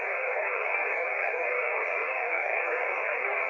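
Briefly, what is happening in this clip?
Steady radio static hissing from a CB radio receiver on the 11-metre band, heard through the set's small speaker so it sounds narrow and thin.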